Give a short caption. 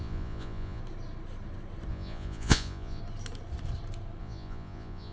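A knife cutting bamboo strips on a woven bamboo basket: scattered light ticks.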